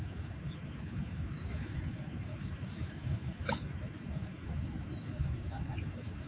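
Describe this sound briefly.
Steady, high-pitched drone of insects.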